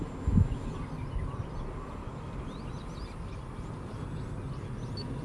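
Outdoor ambience: a steady low background rumble, with small birds chirping in short calls through the middle and a single dull bump about half a second in.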